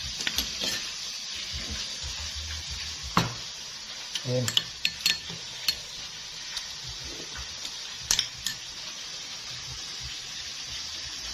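Metal spoon stirring a dipping sauce in a small ceramic bowl, clinking against the bowl a few times, over a steady sizzling hiss of frying.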